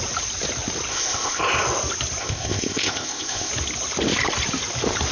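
Stream water splashing and sloshing as someone scoops after shrimp in the shallows, with louder splashes about one and a half and four seconds in.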